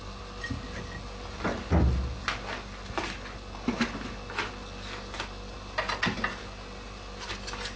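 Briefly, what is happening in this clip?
Scattered knocks and light clicks at a gas stove under a wok of oil.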